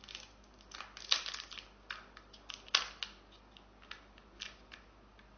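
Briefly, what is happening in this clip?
A Kinder Joy plastic egg capsule being pulled apart and opened by hand: a run of sharp plastic clicks and cracks.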